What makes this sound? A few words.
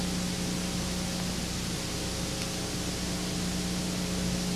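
background noise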